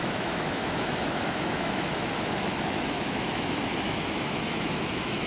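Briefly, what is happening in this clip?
Creek rapids rushing and churning over large boulders: a steady, full roar of white water.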